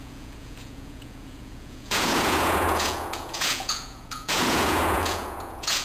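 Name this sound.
shotgun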